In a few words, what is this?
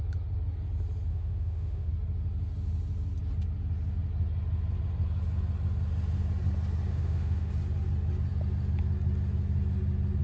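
truck engine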